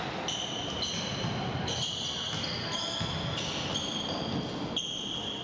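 Basketball being dribbled on a hardwood gym floor, with repeated short high-pitched squeaks of players' shoes on the court and voices of players and spectators in the gym.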